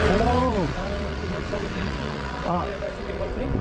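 Street traffic: a motor vehicle's engine runs with a steady low hum and passes close by, loudest in the first second, with a brief voice partway through.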